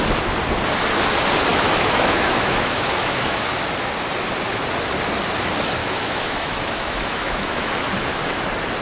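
Steady rushing wash of surf breaking against the lava-rock shoreline.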